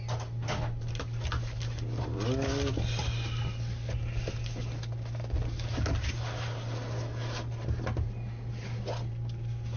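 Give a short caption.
A cardboard shipping case being opened by hand and its sealed trading-card boxes lifted out and stacked: scattered cardboard rustles, scrapes and clicks.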